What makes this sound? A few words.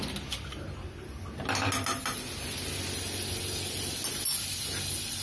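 sizzling butter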